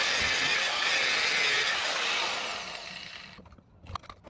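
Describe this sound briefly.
Angle grinder with a cutting disc slicing through the steel shell of a sealed fridge compressor.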